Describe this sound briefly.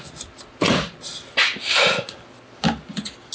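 Hands and tools handling a stainless aftermarket exhaust under the car.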